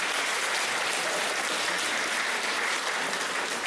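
Audience applauding steadily in a hall, thinning out near the end.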